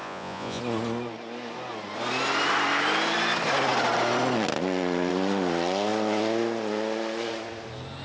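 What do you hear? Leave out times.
Ford Fiesta R2T rally car's turbocharged three-cylinder engine revving hard, its pitch rising and falling with throttle and gear changes.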